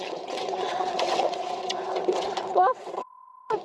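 Voices over a steady background, then a half-second steady beep about three seconds in: a censor bleep over a swear word.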